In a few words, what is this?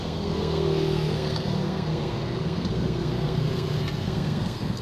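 vehicle engine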